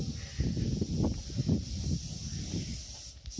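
Compressed-air spray gun hissing steadily as it sprays a clear varnish coat onto motorcycle engine parts, with uneven low rumbling underneath.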